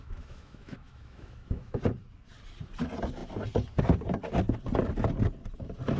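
Handling noise from a hand-held camera being worked into a car's wheel well: irregular knocks, rubs and scrapes as it bumps against the suspension and wheel-well liner. They are sparse at first and come thick and fast about halfway through.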